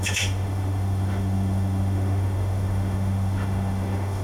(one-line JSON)
{"title": "Gavassa, Ca Azzarri", "date": "2010-05-01 14:41:00", "description": "WDL, Gavassa, Tenuta Ruozzi, Reggio Emilia, Emilia Romagna, Italy, Aerodrome, plane, noise", "latitude": "44.70", "longitude": "10.71", "altitude": "43", "timezone": "Europe/Rome"}